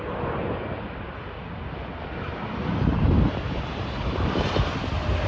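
Boeing 787 jet engines passing low on landing, a steady rushing jet noise with deep rumble that swells about two and a half seconds in as the airliner goes by toward touchdown. Wind buffets the microphone throughout.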